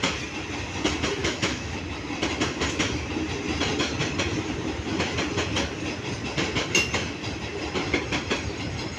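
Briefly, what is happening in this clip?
Freight train of hopper wagons rolling past, steel wheels clattering over the rail joints in a quick steady clickety-clack.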